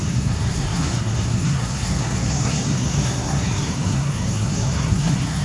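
Steady low rumble of outdoor background noise, with a faint hiss above it.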